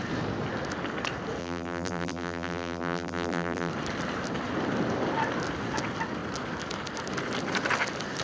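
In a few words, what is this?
bicycle tyres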